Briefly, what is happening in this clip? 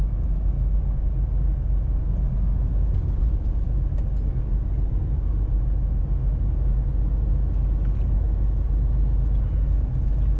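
Semi-truck's engine and tyres running in a steady low rumble, heard from inside the cab while cruising on a snow-covered highway.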